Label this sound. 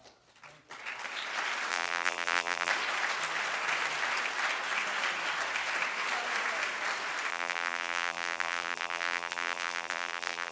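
applause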